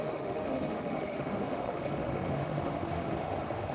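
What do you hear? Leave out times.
Mil Mi-1-type piston-engined helicopter flying a low pass overhead, its engine and rotors giving a loud, steady, even drone.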